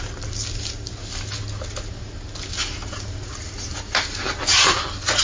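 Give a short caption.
Gloved hands handling the paper pages of a hardcover book.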